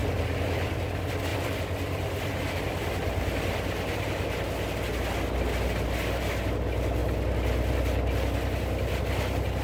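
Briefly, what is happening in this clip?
Steady engine and road noise heard from inside a moving car's cabin.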